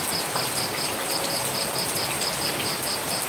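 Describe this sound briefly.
Steady rain falling.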